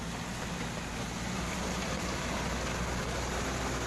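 Hyundai Galloper 2.5 TCI turbo-diesel engine running at low speed, growing louder as the SUV rolls closer over loose gravel, with tyre noise on the stones and a single short click about two seconds in.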